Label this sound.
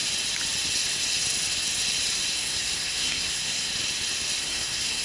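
firework fountain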